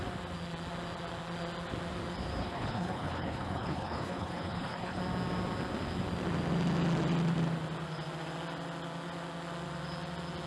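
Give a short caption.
Hubsan 109 quadcopter's electric motors and propellers humming steadily, heard close up from the drone's own camera.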